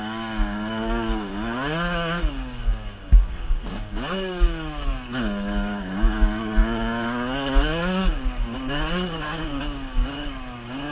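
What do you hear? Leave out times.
Dirt bike engine revving up and down again and again as it climbs a rough dirt hill. Underneath runs a low rumble with frequent knocks.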